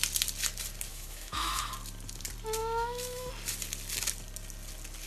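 Plastic bubble-wrap packaging crinkling and crackling as it is unwrapped by hand, with a short louder rustle about one and a half seconds in.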